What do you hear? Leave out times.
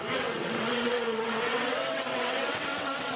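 Rally car engines at high revs, heard in several short clips.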